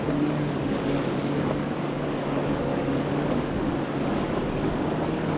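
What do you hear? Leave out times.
Waves surging and wind on the microphone, under the steady drone of a small boat's outboard motor running under way through the chop.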